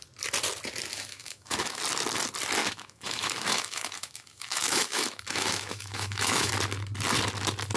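Clear plastic packaging bag crinkling and rustling in the hands as lace trim is handled inside it, in irregular bursts that are loudest toward the end.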